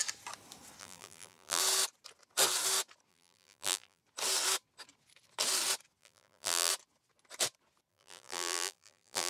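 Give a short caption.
Small cordless impact tool spinning out the transmission oil pan bolts.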